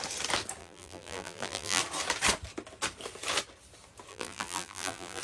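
Cardboard toy box being torn open and pulled apart by hand: a run of irregular short rips and scrapes of card.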